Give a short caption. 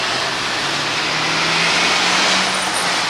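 Road traffic: a steady rush of passing cars and trucks that slowly grows louder.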